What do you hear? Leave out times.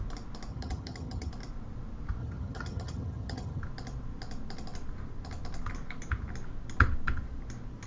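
Computer keyboard keys tapped in irregular short runs of clicks.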